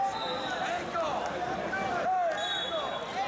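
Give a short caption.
Crowd and coaches' voices filling a gym.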